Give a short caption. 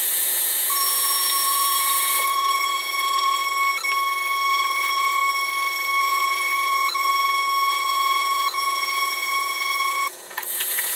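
Tap water running into a bathroom sink.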